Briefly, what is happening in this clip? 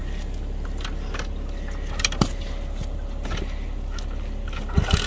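Rusted metal parts of an abandoned 125cc mini chopper motorcycle clicking and rattling as the bike is handled.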